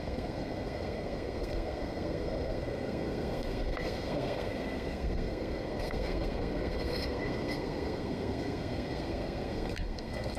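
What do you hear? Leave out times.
Steady rushing of Colorado River rapids, with a few sharp knocks and scrapes of the hiker moving over rock.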